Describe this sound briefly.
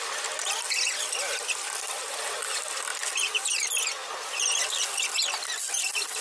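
Toothbrush bristles scrubbing the wet plastic top case of a Dell KB216 keyboard in soapy water: a steady scratchy brushing full of small clicks.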